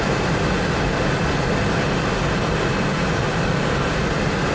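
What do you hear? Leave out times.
Steady engine and tyre noise heard from inside the cabin of a car driving along a paved highway.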